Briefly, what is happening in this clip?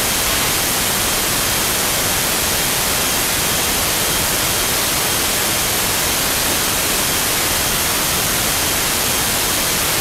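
Loud, steady static hiss that swamps the whole soundtrack. No gym or crowd sound comes through: the audio track of the old recording has failed.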